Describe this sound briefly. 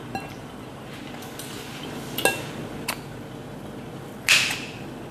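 Tableware clinking.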